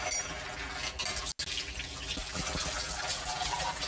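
Dishes and utensils clinking as they are washed at a kitchen sink, with a few separate clinks. After a brief dropout about one and a half seconds in, a busier run of small clinks and scraping sits over a steady hiss.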